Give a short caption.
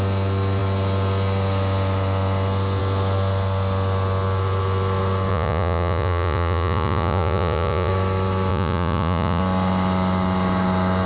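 Engine and propeller of a radio-controlled model tow plane running steadily under load while towing a model glider aloft, heard close up from on board the model.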